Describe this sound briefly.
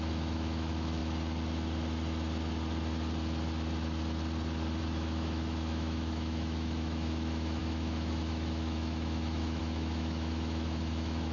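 Single-engine Cessna's piston engine and propeller running steadily in level flight, heard from inside the cabin as an even, unchanging drone.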